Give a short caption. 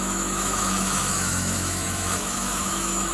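Bench grinder running with a wire wheel fitted, its motor humming steadily, as a cast aluminium piece is pressed against the spinning wire brush to clean and polish it; the level swells and dips a little as the piece is worked against the wheel.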